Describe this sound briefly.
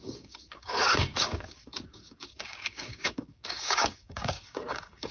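Paper being trimmed and handled at a craft table: irregular rustling and scraping, with a few sharp knocks.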